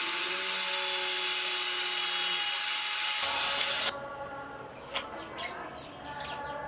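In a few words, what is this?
drill press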